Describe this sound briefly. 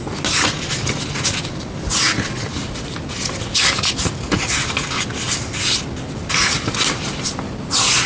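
Paper handling: the pages of a printed user manual being turned and rustled by gloved hands, in short, irregular swishes, with a few soft taps of cardboard packaging.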